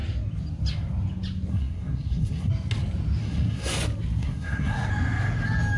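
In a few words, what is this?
animal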